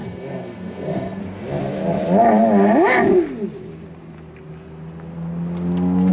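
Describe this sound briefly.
Porsche Carrera GT's V10 engine revved from idle: two short revs.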